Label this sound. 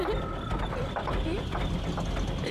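woman crying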